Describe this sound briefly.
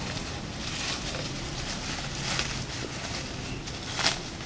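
Leaves and twigs of a bushy potted bonsai rustling as hands work through its branches, with a few small clicks.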